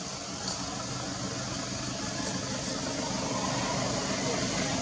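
A steady engine drone, growing slowly louder.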